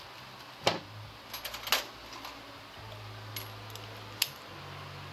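Metal hand tools clinking as they are picked up and handled at a workbench: a few sharp clinks, the loudest about half a second in, a quick cluster around one and a half seconds in and one more near the end, over a low steady background hum.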